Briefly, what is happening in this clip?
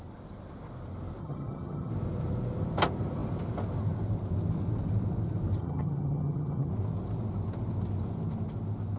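Car running at low speed across a parking lot, heard from inside the cabin.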